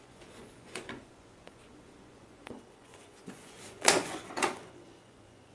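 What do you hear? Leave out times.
Hard plastic knocking and scraping as a CRT TV's back cover and chassis are handled. There are a few light clicks.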